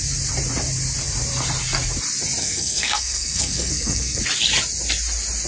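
A hand working a runny egg mixture in a large metal basin: a few short, wet clicks and splashes between about one and a half and five seconds in, the sharpest about three seconds in, over a steady hiss.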